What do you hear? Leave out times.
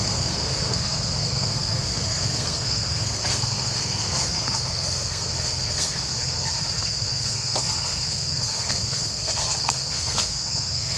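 Steady high-pitched drone of insects in the forest, with a low rumble underneath and a few faint clicks.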